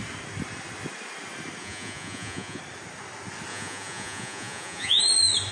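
Young macaque giving one short high squeak near the end, its pitch rising then falling; before it, only faint soft rustling.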